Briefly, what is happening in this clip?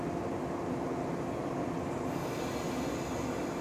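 JR 115-series electric train standing at a station platform, its onboard equipment giving a steady, continuous hum of two low tones.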